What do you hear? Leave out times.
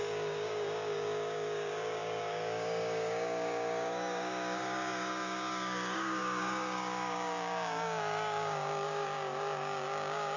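Big-block V8 pulling truck at full throttle dragging a weight-transfer sled.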